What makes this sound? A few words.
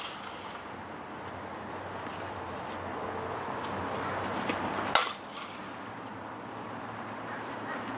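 softball bat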